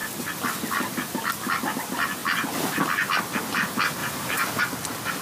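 Domestic ducks quacking: a steady run of short quacks, several a second.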